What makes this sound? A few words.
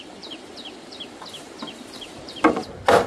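wood striking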